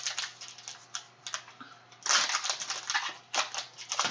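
Foil trading-card pack wrapper crinkling and crackling as it is handled and torn open by hand, in a run of crackles with the loudest stretch a little past halfway.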